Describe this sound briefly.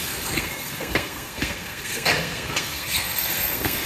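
Freight train of covered hopper wagons rolling past, with steady rumbling wheel noise, occasional knocks and clacks from the wheels and couplings, and brief wheel squeals.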